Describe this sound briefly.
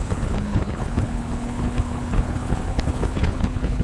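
In-cabin sound of a BMW E46 race car's inline-six engine at full racing load, revving up through the gears and dropping in pitch several times on lifts and downshifts, with wind and road noise.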